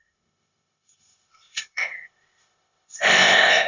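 A woman's breathy sigh, an audible exhale lasting under a second, comes about three seconds in. Before it there is near silence, broken by a faint click and a short small mouth sound.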